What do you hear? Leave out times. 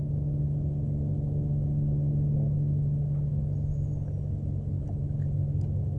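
Electric trolling motor running at a constant slow speed, a steady low hum that does not change in pitch.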